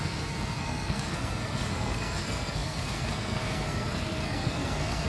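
Steady rumble of vehicle engines and road traffic on the highway, with a faint steady tone coming in about two and a half seconds in.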